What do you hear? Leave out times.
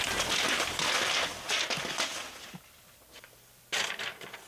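Sheets of printed paper rustling and crinkling as they are handled, in bursts, with a few short knocks in between.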